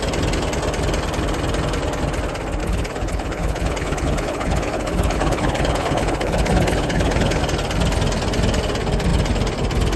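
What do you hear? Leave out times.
David Brown RAF aircraft tug's petrol engine idling steadily.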